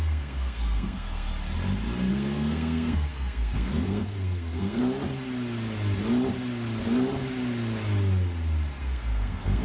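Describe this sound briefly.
Mercedes-Benz CLA250's turbocharged 2.0-litre four-cylinder engine, standing still and revved through a HE'ART aftermarket exhaust system: repeated quick throttle blips that rise and fall.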